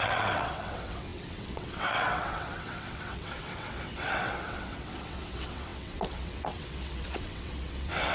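A person's quiet sighs or breaths, four of them spaced a couple of seconds apart, over a steady low hum. Two short sharp clicks come close together about two-thirds of the way through.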